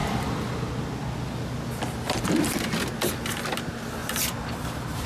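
The driver's door of a 1992 Land Rover Defender 90 being opened: a cluster of sharp metal latch clicks and a knock near the middle, the loudest with a dull thud, then a few lighter clicks.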